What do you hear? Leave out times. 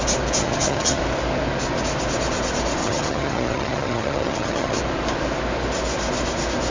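Teal felt-tip marker scratching on paper in runs of quick back-and-forth strokes as a letter is coloured in, with a few short pauses between runs.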